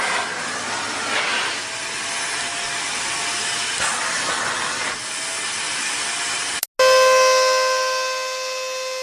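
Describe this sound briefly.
Vacuum cleaner running with a steady rushing hiss.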